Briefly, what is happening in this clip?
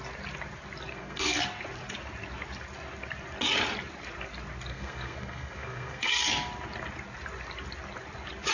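Metal spoon scraping across a wok pan, scooping sautéed minced meat and vegetables into a bowl.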